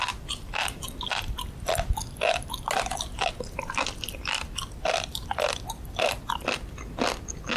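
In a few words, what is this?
chewing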